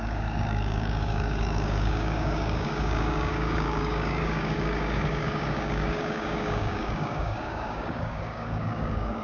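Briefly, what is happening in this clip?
Fiat 640 tractor's four-cylinder diesel engine running steadily under load as it pulls a Raja hal plough through the soil.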